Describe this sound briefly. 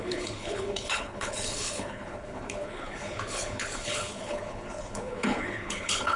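Spatula stirring thick sauce in a steel kadhai.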